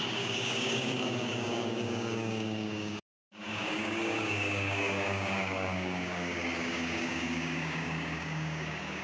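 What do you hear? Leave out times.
Formations of twin-engine propeller aircraft flying low overhead, their engines and propellers droning loudly, the pitch sliding as they pass.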